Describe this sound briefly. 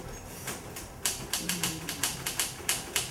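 Manual typewriter being typed on: sharp key strikes in irregular runs with short pauses between.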